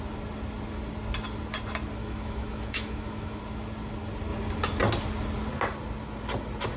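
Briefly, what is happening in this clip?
Kitchen knife slicing a shallot on a bamboo cutting board.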